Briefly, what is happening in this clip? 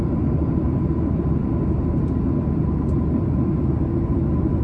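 Cabin noise of a Boeing 737-900 in cruise, heard by a window seat: the steady, deep rush of the CFM56-7B turbofans and the airflow over the fuselage, with a thin steady whine on top.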